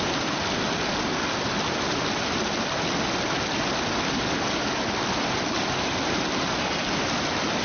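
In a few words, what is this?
river rapids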